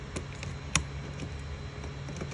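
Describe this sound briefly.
Steady low hum from a Creality Ender 3 3D printer, with scattered light plastic clicks and taps from a hand pressing the extruder's spring-loaded arm and working the filament.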